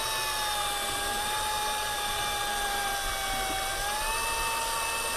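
Electric fishing reel's motor winding in line under load, hauling a fish up from about 45 metres deep. It makes a steady high whine that dips slightly in pitch around the middle and rises again near the end.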